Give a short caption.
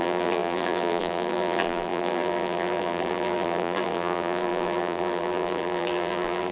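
Reef aquarium's water pump running: a steady electric hum over an even wash of moving water, with a few faint ticks.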